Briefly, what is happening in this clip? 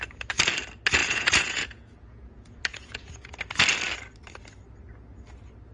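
Toy vehicles clicking and clinking against each other as they are handled in a cardboard box.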